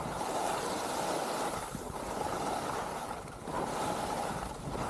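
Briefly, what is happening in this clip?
Wind rushing over a helmet-mounted microphone, with the hiss and rumble of skis sliding over groomed snow on a downhill run.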